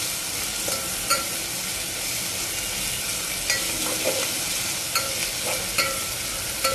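Sliced onions sizzling steadily in hot oil in a metal pot while being sautéed until pink. A metal spatula scrapes and clinks against the pot every second or so as they are stirred.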